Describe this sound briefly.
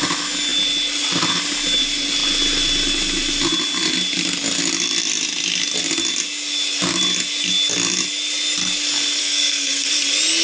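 Electric hand mixer running steadily on low speed, its beaters churning cake batter as flour is mixed in, with irregular clicks and knocks.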